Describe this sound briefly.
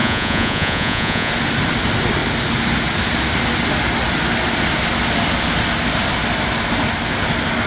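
Heavy rain pouring down, a steady, even rush of rainfall and running water, with a faint steady low hum beneath it.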